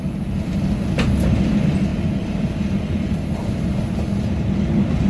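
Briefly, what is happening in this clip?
Interior sound of a Scania OmniLink CK230UB city bus under way: steady engine and road rumble.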